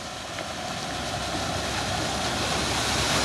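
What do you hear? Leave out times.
A car driving through a shallow river ford.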